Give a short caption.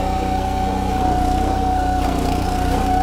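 Small gasoline engine of a Split-Fire 1165V vertical log splitter running steadily at throttle, driving its hydraulics, with a steady high whine over the engine note.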